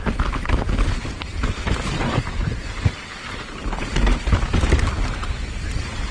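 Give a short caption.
Mountain bike ridden down a dirt trail: a continuous rush of tyre and wind noise with heavy low buffeting, and the bike rattling and knocking over bumps and roots throughout.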